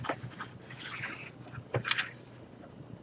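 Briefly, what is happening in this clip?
Soft mouth clicks and breaths of a woman pausing between sentences.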